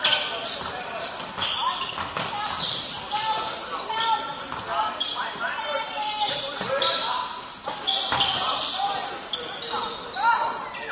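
Basketball being dribbled and bouncing on a hardwood gym floor, with repeated short sneaker squeaks as players cut and stop, ringing in a large gym. Players' voices call out indistinctly throughout.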